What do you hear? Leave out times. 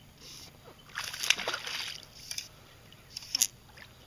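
Water splashing and sloshing right beside a kayak in a few separate bursts.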